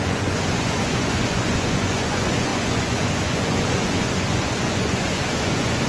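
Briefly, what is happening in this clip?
A tall waterfall pouring into a rock pool: a steady, unbroken rush of falling water that fills every pitch and never changes.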